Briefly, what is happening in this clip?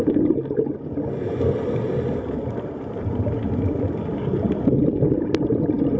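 Underwater sound from a diving camera: a steady muffled rushing.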